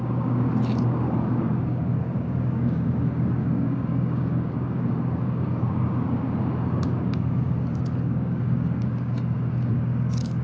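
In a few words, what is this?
vehicle engine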